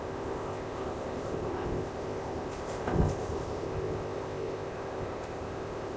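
Amtrak passenger car rumbling along the rails, heard from inside the car as it rolls past the station platform on arrival. A single knock, with a brief hiss, comes about two and a half seconds in.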